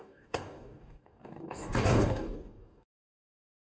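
A wooden door pushed open with a click, then swung and slammed shut, the slam the loudest sound, about two seconds in. The sound cuts off suddenly about a second later.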